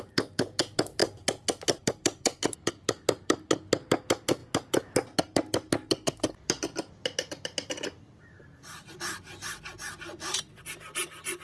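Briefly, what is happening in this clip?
Hand-shaping a hardwood axe handle.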